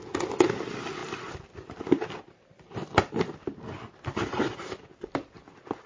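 A blade slitting the clear packing tape along the seam of a cardboard box, with scraping and tearing, then after about three seconds the cardboard flaps being pulled open in a few crinkly rustles.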